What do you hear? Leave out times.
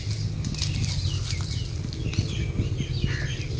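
Crested porcupine rustling through dry twigs and leaf litter as it forages, with small birds chirping in the background and a low steady rumble underneath.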